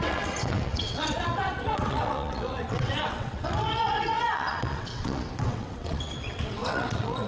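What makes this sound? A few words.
basketball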